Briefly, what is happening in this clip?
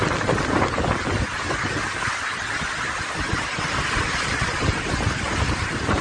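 Tropical cyclone wind blowing hard in gusts and buffeting the microphone, over a steady hiss.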